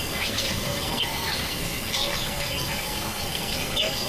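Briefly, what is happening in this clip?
Chickens clucking, with small birds chirping throughout.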